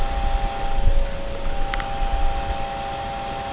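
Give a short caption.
A steady electrical whine of two mid-pitched tones from the soldering bench equipment.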